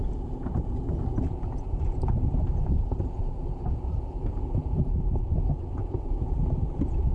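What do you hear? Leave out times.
Wind buffeting the camera microphone, a steady low rumble.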